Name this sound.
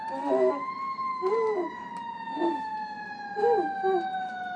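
siren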